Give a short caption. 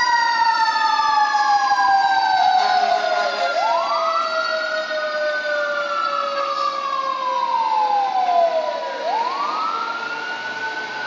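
Fire trucks leaving on an emergency call: a truck engine running.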